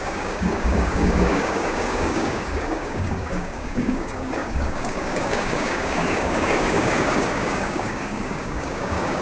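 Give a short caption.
Steady rushing noise of water and wind, with irregular low rumbles.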